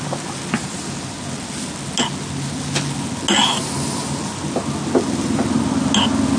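Teaspoon clinking against a china coffee cup as frothed milk coffee is stirred: a handful of separate light clinks, the loudest about halfway through. A low steady hum comes in near the end.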